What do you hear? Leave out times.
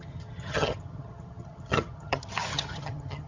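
Thick, glossy pink slime being pressed and stretched by hand, giving a handful of short sticky pops and squelches.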